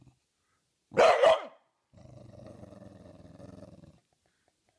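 English bulldog growling on command: a low rumbling growl that trails off at the start, a loud bark about a second in, a growl of about two seconds, then a second bark at the end.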